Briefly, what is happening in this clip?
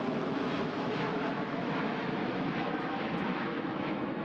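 Airbus A330 twin-jet airliner climbing out at takeoff thrust.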